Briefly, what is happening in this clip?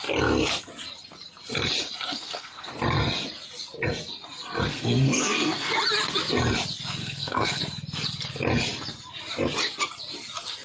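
Nursing piglets squealing and grunting in short, irregular cries as they suckle at a sow.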